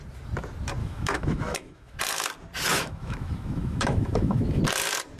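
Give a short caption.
Hand ratchet wrench on an extension and socket, clicking in short irregular runs as it backs off the upper strut-mount nuts on the strut tower.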